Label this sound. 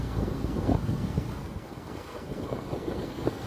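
motorcycle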